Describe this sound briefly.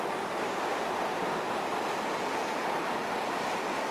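R62A subway train pulling out of an underground station alongside the platform, a loud, steady noise of wheels on rail.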